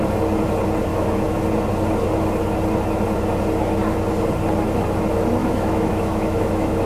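Steady running noise of a diesel railcar heard from inside the car: an even hum from the engine with a low rumble underneath, unchanged throughout.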